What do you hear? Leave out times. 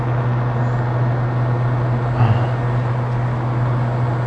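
Steady blower noise of a hot air rework station, a low hum under a hiss, with three faint clicks spread through it.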